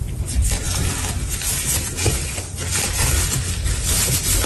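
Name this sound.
Geiger counter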